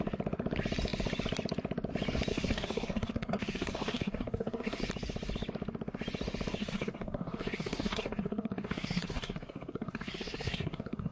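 A small boat engine running steadily with an even, fast pulse. Over it a hiss swells and fades roughly once every second or so.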